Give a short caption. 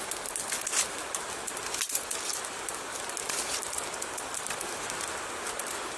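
Small wood fire crackling, with irregular sharp pops and snaps over a steady hiss.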